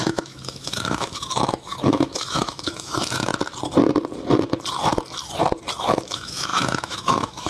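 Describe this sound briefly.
Freezer frost being bitten and chewed close to the microphone: a dense, unbroken run of rapid icy crunches.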